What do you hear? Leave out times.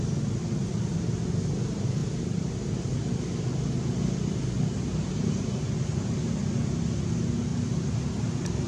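Steady low rumble with an even hiss over it.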